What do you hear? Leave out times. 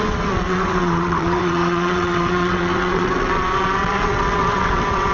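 IAME KA100 100cc two-stroke kart engine at race speed.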